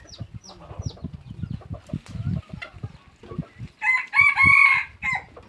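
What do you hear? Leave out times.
Jungle fowl roosters crowing.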